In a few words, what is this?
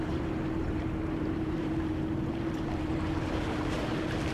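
ocean waves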